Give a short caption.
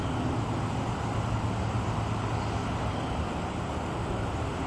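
Steady rush and rumble of high wind.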